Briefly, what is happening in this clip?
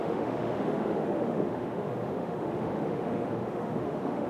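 Sea waves washing on a beach.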